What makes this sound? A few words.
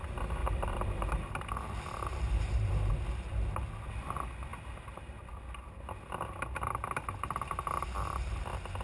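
wind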